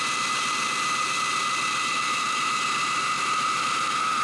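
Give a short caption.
Steady high whine of the air turbine on a model LUF 120 fire-fighting tank, a fan rated at 24,000 rpm, blowing water mist from its cannon with an even hiss.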